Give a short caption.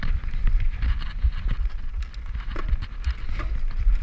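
Mountain bike running fast down a dirt forest singletrack, heard from a camera on the rider: tyres rolling over dirt and leaf litter.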